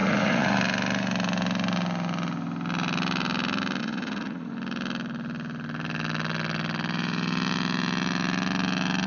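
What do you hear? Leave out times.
Land Rover Defender 130's V8 engine revving again and again as the truck is driven through mud, its pitch rising and falling with each burst of throttle.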